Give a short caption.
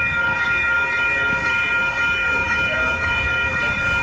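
Railroad grade crossing bell ringing steadily, a held ringing tone with a fast, even beat, over a low rumble.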